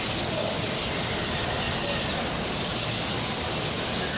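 Steady hiss of rain falling on a wet street, with a few faint high chirps.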